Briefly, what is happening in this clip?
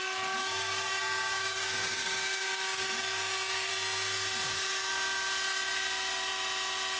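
The CNC router's spindle motor is running with a steady high whine.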